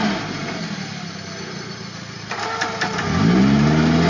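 An off-road 4x4's engine revving hard under load in deep mud: the revs fall back at the start, ease off for a couple of seconds, then climb again a little after three seconds in and stay high.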